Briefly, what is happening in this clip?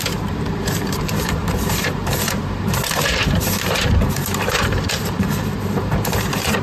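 Handling noise of small objects.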